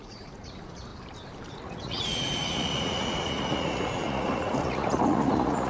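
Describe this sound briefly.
Nature ambience: a steady rush of flowing water with scattered bird chirps.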